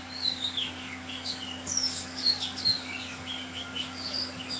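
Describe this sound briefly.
Small birds chirping in the background, many short, quick chirps one after another, over a faint steady hum.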